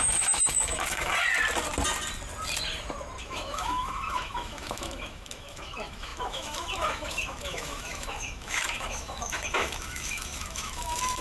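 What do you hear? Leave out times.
Hens clucking in the background, with rustling and crackling as dried grass-flower broom bristles and a plastic binding strip are handled and wrapped.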